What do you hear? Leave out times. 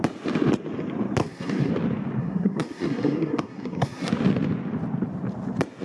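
A 25-shot consumer firework cake firing shot after shot.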